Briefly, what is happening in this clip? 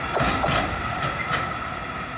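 Freight train of Uacns cement tank wagons rolling away, their wheels clicking irregularly over the rails above a steady high ringing tone.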